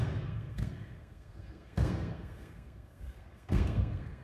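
Bodies landing on the dojo mat in aikido breakfalls: three heavy thuds with a slap, about two seconds apart, each ringing briefly in the hall.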